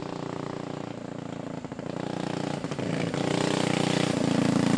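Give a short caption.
Methanol-burning Tillotson 236cc single-cylinder engine on a stretched Mega Moto mini bike, running under way as the bike is ridden, its pitch rising and falling as the rider gets on and off the throttle.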